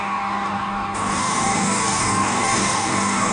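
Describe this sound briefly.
Small rotary power tool running with a steady high whine while its brush or sanding attachment hisses against a folding knife's liner, taking off oxidation. The hiss drops out briefly several times while the motor whine carries on.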